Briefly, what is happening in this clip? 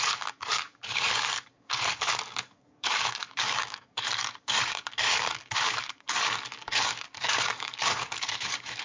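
Rough opal pebbles clattering and grinding against each other as a hand rakes through a tray of them, in quick repeated bursts.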